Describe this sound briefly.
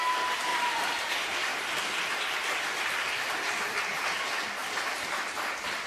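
Audience applauding in a reverberant recital hall, starting abruptly as the piano stops.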